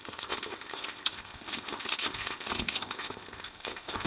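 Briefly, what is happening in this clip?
Close, irregular crunching and scuffing as the recording moves along a gravel path and onto grass, with a low rumble of handling or wind on the microphone.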